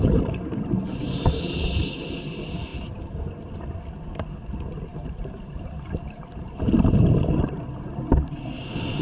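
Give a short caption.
Scuba diver breathing through a regulator underwater.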